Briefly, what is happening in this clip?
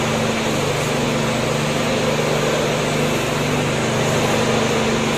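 Steady mechanical hum with a constant hiss, holding a few low droning tones.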